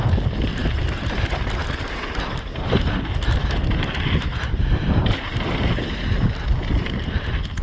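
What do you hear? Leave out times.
Wind buffeting an action camera's microphone at speed, over the rumble of a downhill mountain bike's tyres on a rough trail and the constant rattle and knocking of the bike.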